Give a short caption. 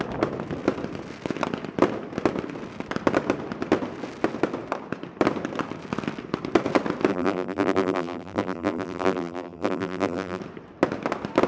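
Fireworks going off.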